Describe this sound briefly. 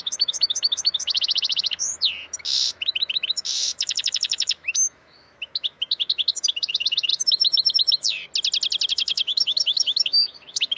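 European goldfinch singing: fast runs of twittering, rapidly repeated notes and trills, with some rising and falling whistled glides, broken by a few brief pauses.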